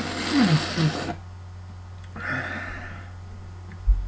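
A man's loud breathy sigh close to the microphone, partly voiced, followed about two seconds later by a shorter, softer exhale. Two low thumps come near the end over a steady low hum.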